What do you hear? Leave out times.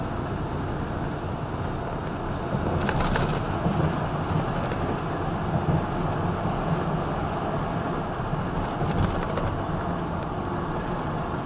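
Semi truck running at highway speed, heard from inside the cab.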